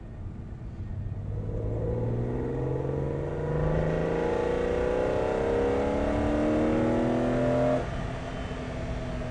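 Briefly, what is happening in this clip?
BMW E46 M3's S54 straight-six heard from inside the cabin through an Eventuri carbon intake, with a throaty, raw induction note. It cruises.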